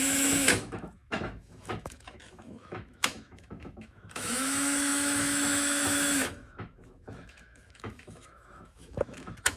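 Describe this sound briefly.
A power tool's electric motor switched on and off in repeated short runs, each one rising in pitch as it spins up and falling as it winds down.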